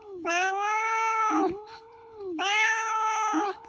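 A cat meowing: two long, drawn-out meows of about a second each, each dropping in pitch as it ends, with softer, shorter calls between them. The sound cuts off suddenly near the end.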